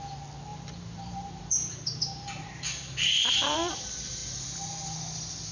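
Yellow-crested cockatoo giving a few short high chirps, then one loud hoarse call about three seconds in that falls in pitch.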